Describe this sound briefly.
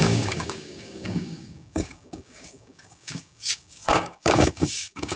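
Fiskars X17 splitting axe striking firewood rounds on a chopping block, a series of sharp cracks as the wood splits. Split pieces clatter onto the block and the pile between strikes.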